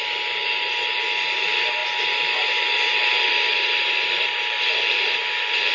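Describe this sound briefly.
Emergency Alert System attention signal, two steady tones sounding together, played over a weather alert radio's speaker through heavy static hiss.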